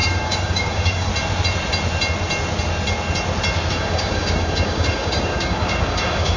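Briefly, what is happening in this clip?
Railroad crossing bell ringing in a steady, rapid run of strikes while the crossing's gates are down, over a loud low rumble.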